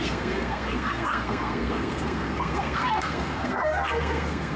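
A dog giving short, high yips and whines in a few clusters, over a background of people talking.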